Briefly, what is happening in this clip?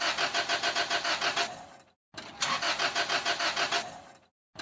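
Car engine cranking on its starter motor without catching, three attempts in a row.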